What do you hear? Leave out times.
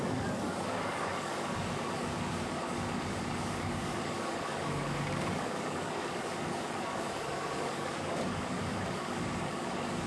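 Diesel engine of a Vögele Super 1800-2 crawler asphalt paver running steadily.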